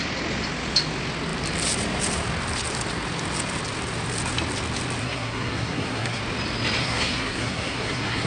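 Steady outdoor street traffic noise, a continuous rumble with a few faint scattered ticks.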